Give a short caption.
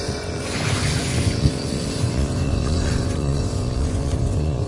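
An engine running steadily at a constant speed, a low drone that does not change.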